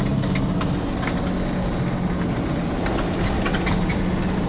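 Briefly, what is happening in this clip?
Nissan Patrol 4x4's engine running steadily at low speed while driving off-road through grass, with frequent small clicks and rattles over the hum.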